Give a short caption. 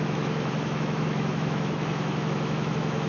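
A boat's engine drones steadily as it crosses the sea, with a rushing wash of water and wind.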